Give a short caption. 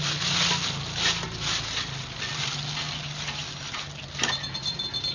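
Thin clear plastic bags crinkling and rustling as they are opened and sliced raw pork is pulled out of them by hand. A steady low hum runs underneath.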